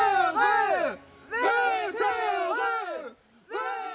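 Puppeteers' voices shouting the drawn-out call "Wötörööööö" twice, each call sliding down in pitch at its end.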